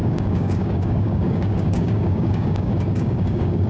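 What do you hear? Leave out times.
Steady low rumble of tyre, road and engine noise heard from inside a car driving at motorway speed.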